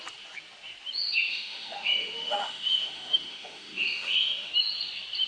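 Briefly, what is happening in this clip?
High-pitched chirping calls from forest wildlife, near continuous.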